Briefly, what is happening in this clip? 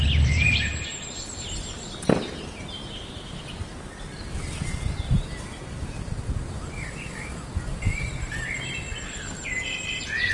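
A hammer driving nails into the plywood seat of a wooden folding chair.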